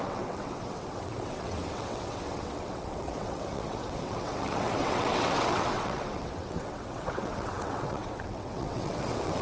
pebble beach near Poseidon Café, Palaiokastrites, Greece - ocean surf on pebble beach at palaiokastrites
Recorded on the pebble beach near Poseidon Café with a Sony PCM-M10